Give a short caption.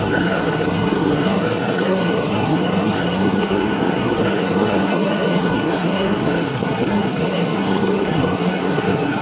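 Steady drone of a Boeing 737-800's CFM56-7B jet engines at low power, heard inside the passenger cabin.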